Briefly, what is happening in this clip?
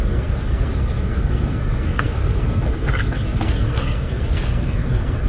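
Outdoor ambience by a lake: a steady low rumble.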